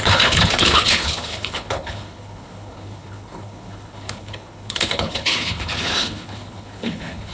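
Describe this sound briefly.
Kitchen handling sounds: fried rice being scraped out of a metal bowl into a small metal camping skillet, with clinks and scrapes of metal.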